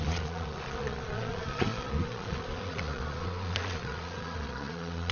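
Honeybees buzzing over an open hive box: a steady low hum that shifts slightly in pitch, with a few short clicks.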